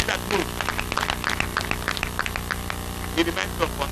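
A quick, irregular run of sharp clicks or knocks lasting about two seconds, over a low steady hum.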